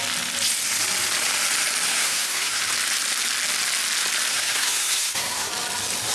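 Sauce hitting a hot cast-iron serving pot of stir-fried water spinach and squid, sizzling loudly. About five seconds in, the sizzle changes abruptly to a somewhat lighter hiss.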